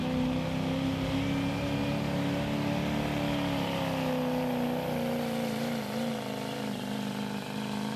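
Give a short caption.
Ford Super Duty diesel pickup's engine at full throttle under heavy load while pulling a sled. It holds a high, steady pitch that wavers slightly.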